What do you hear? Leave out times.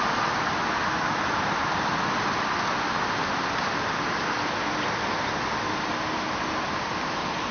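Steady freeway traffic noise.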